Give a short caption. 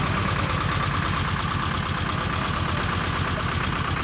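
Tractor engine running steadily at low speed, its firing pulses even throughout.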